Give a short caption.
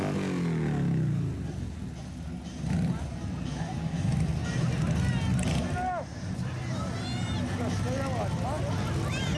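A motor vehicle engine running with a steady low drone.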